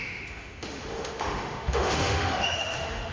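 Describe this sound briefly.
Dodgeballs bouncing and thumping on a wooden gym floor in a dodgeball game, with short high squeaks and players calling out, all echoing in a large sports hall.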